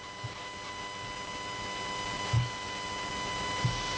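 Steady electrical whine with evenly spaced overtones over a hiss, from the church's sound or recording system, with a few short low thumps, the loudest about two and a half seconds in and another near the end.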